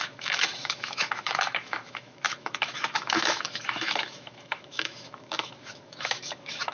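A sheet of printer paper crinkling and rustling as it is folded by hand, in irregular crackles, the loudest about three seconds in.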